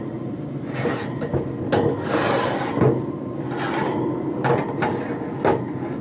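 Metal baking sheet being turned on the steel grates of a pellet grill. It scrapes as it slides over the grates, with four sharp clanks spread through the turn.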